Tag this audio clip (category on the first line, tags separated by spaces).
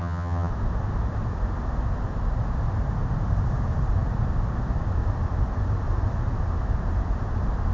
Soundscapes > Nature
alice-holt-forest meadow natural-soundscape nature phenological-recording raspberry-pi soundscape